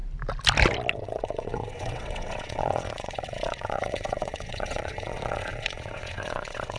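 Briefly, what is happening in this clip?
Water lapping and splashing at a camera held at the surface, with a few sharp splashes.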